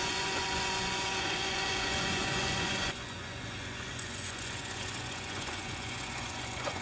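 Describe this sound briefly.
iRobot Roomba robot vacuum running, a steady whir of its motors and vacuum fan.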